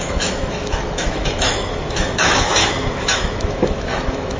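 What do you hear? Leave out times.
Metal C clip clicking and rattling against the wire bars of a cage as a capuchin monkey works at it: irregular sharp metallic clicks, several of them louder.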